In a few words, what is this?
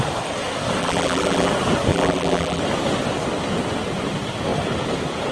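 ocean waves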